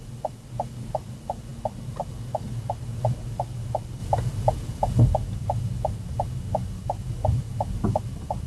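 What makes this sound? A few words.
turn signal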